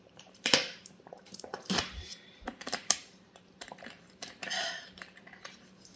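Drinking from a plastic water bottle: a handful of short swallowing and gulping sounds, with clicks and crinkles from the bottle between them.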